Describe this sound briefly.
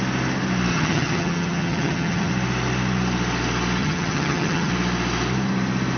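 John Deere four-cylinder diesel engine of a backhoe running.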